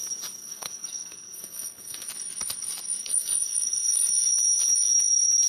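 High-pitched audio feedback whistle from a microphone looped through a computer and camcorder: a steady tone with a fainter, higher tone above it, over scattered clicks and crackles. It grows louder over the second half.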